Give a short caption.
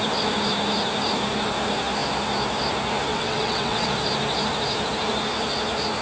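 Insects chirping in short repeated pulses, pausing now and then, over a fainter steady trill and a soft outdoor hiss.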